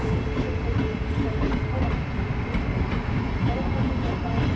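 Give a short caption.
Two coupled ES1 Lastochka (Siemens Desiro RUS) electric multiple units passing close by: a steady, loud rumble of wheels on rails.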